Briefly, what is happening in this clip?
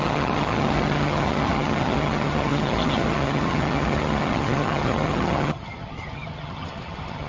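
Steady rushing water, a continuous even roar in three stretches split by two abrupt momentary dropouts.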